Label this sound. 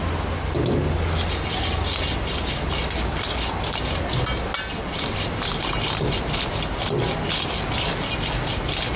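wok and ladle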